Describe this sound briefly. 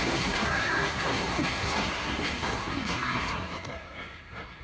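Denver & Rio Grande Western steam locomotive 491, a K-37 class 2-8-2, and its train of passenger cars rolling past at slow speed: steam hissing and wheels clicking over the rail joints.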